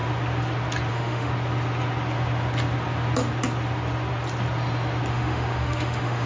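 A metal fork clicking and scraping against a ceramic plate as stewed meat and vegetables are cut and picked up: a handful of light, separate clicks, the sharpest a little past the middle, over a steady low hum.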